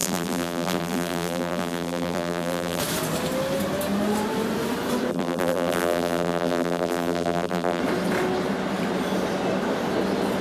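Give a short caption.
Electric tram pulling away from a stop and getting up to speed, heard inside the car.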